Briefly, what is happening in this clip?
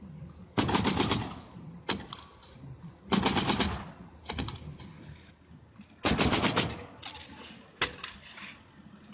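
Pneumatic coil roofing nailer being bump-fired into asphalt shingles.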